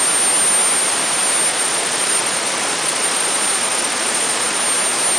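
Homemade joule ringer lamp running, its transformer hand-wound on a CRT monitor's ferrite yoke: a steady hiss with a faint, constant high-pitched ringing tone. A small click near the end.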